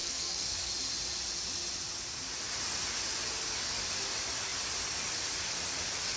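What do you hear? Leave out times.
Steady rush of a garden waterfall: an even, unbroken hiss of falling water.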